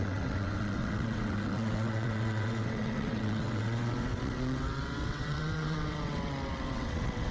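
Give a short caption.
Rotax Max Evo 125cc single-cylinder two-stroke kart engine at race pace, its pitch climbing and dropping several times as the driver accelerates out of corners and lifts into them.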